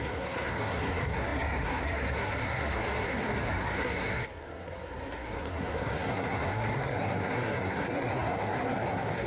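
Electric Stadtbahn tram-train on mainline track approaching and passing: a steady hum with rolling wheel and rail noise, building in loudness. About four and a half seconds in the sound drops off suddenly at a cut, then builds again as the train runs close past.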